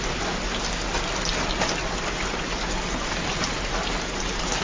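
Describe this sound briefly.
Steady rain, an even hiss dotted with many separate drop ticks, holding at the same strength throughout.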